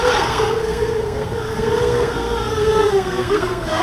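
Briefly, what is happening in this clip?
Quadcopter's brushless motors (2204s) spinning DAL 6040 props: a buzzing whine that wavers up and down with the throttle.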